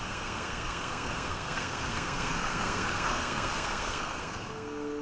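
Small waves washing steadily onto a pebble beach, a soft continuous surf. Gentle piano notes come in near the end.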